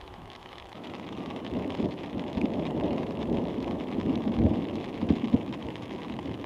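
Thunder from a nearby thunderstorm: a rolling rumble that builds about half a second in, peaks with a few sharper claps around the middle, and dies away near the end, over a faint steady hiss.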